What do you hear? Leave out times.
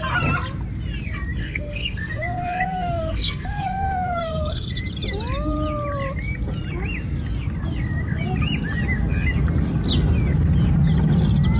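Backyard chickens clucking, with a rooster crowing and small birds chirping over a low steady rumble.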